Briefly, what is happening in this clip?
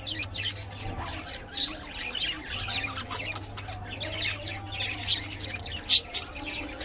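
Several budgerigars chattering continuously, a dense overlapping mix of quick chirps, warbles and squawks, louder in stretches. A steady low hum runs underneath.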